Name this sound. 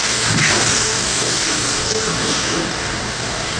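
sink water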